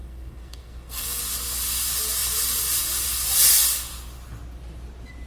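Stage fog machine releasing a hissing blast of smoke that starts about half a second in, swells to its loudest near the end of the burst and stops about three seconds later.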